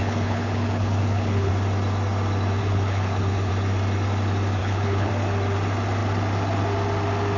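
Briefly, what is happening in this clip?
Heavy diesel engine of earthmoving machinery running steadily, a loud low drone.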